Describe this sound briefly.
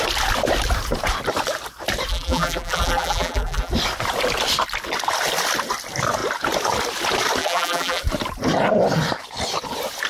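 Staffordshire bull terriers splashing and sloshing water in a plastic paddling pool as they lunge at a ball, with the dogs' own excited vocal sounds mixed in.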